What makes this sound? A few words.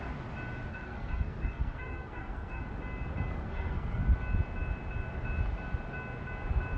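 crossing bell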